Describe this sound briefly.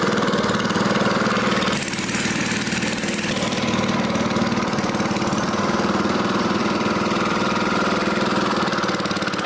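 Small motorboat engine running steadily and loudly under way, with an even pitch.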